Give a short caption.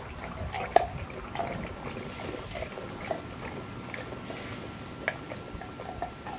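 A dog lapping water from a bowl: irregular wet laps and splashes.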